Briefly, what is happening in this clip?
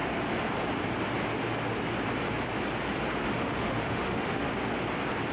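Steady rushing of water circulating through a large aquarium tank, with a low steady hum underneath.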